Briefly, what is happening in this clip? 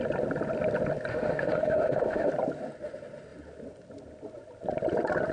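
A scuba diver's exhaled bubbles from the regulator, heard underwater.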